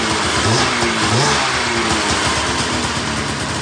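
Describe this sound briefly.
1998 Polaris Indy XC 700 snowmobile's two-stroke triple engine running, with freshly cleaned carburetors and new spark plugs.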